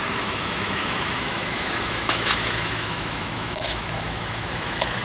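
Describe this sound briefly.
Dry cat kibble poured from a plastic tub onto stony ground, a light crackling rattle.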